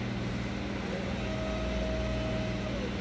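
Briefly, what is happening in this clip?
STILL electric reach truck running in a warehouse aisle: a steady low hum.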